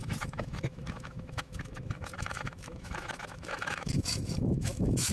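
Hand-tool work on the metal parts of a crane transmission: irregular clicks and taps, becoming louder from about three and a half seconds in, with a cluster of sharper knocks and scrapes near the end.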